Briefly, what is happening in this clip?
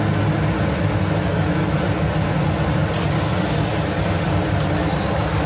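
A few light clicks and clinks of metal kitchen utensils against a steel kadai and plate.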